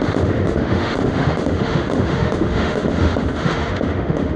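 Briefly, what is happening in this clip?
Fireworks display: aerial shells bursting overhead, many bangs in quick succession.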